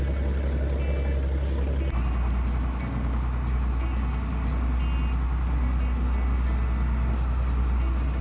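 Fishing boat's Mitsubishi inboard engine running steadily at cruising speed, a deep even hum, with water rushing past the hull. Faint short double beeps come about every four seconds.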